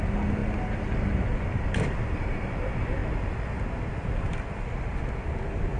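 Fire engine's diesel engine idling at the scene, a low steady rumble, with a single sharp click about one and a half seconds in.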